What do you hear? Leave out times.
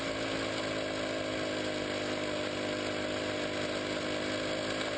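Junior sprint car engine running hard at racing speed, heard from the camera mounted on the car itself, its pitch rising and falling as it goes round the dirt oval.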